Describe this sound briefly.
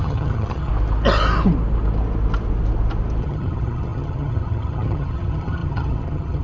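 A vehicle's engine running steadily at low speed on a rough dirt road, with scattered knocks and rattles from the bumps.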